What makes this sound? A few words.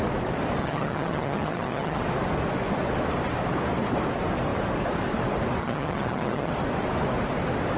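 stream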